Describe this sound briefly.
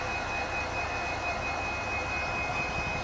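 Diesel locomotive engine running with a steady whine and hum.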